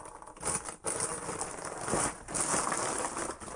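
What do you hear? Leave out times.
Piled household rubbish being disturbed.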